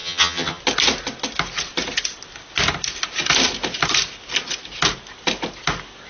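Plastic casing of a Dell Inspiron Mini 10 netbook creaking, with irregular sharp clicks and snaps as its clips are pried apart by hand.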